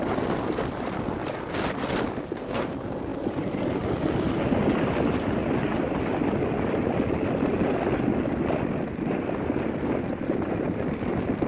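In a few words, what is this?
car engine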